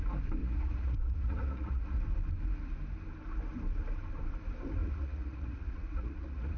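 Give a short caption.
A J/24 sailboat under sail: water rushing and splashing along the hull with a steady low rush of wind on the microphone, and a few sharp knocks scattered through it.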